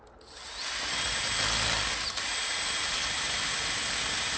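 Cordless drill driving a drill-mounted chainsaw attachment, starting up in the first second and then running steadily with a faint high whine.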